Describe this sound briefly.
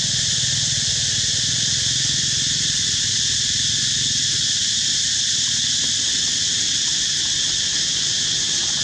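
A steady, unbroken insect chorus: a high shrill in several bands held at constant pitch, with a faint low rumble beneath.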